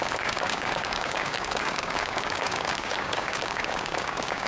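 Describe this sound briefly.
Large audience in a concert hall applauding steadily, many hands clapping at once in a dense, even patter.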